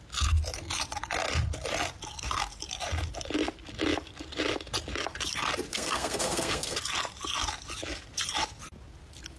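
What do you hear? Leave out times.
Close-up crunching and chewing of freezer frost: many crisp, irregular crunches as the packed ice crystals are bitten and ground between the teeth.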